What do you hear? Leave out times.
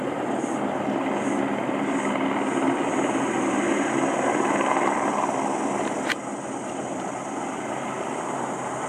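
Steady drone of distant motor engines.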